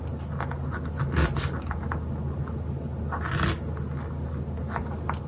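Kitchen knife slicing fresh ginger root on a cutting board: a series of short crisp cuts and light taps of the blade on the board, the loudest about a second in and about three seconds in, over a low steady hum.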